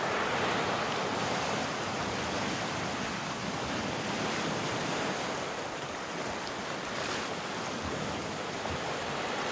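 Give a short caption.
Ocean surf.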